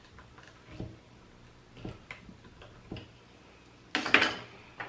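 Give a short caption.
Small metal hand tool scraping and picking at a broken screw in a circuit breaker's screw terminal: irregular clicks and short scrapes.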